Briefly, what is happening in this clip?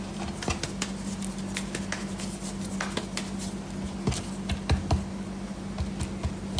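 Hands dusting flour over rolled thin pork slices in an enamel tray. Soft pats and rustling are broken by several bunches of sharp little clicks where fingers and meat touch the tray, over a steady low hum.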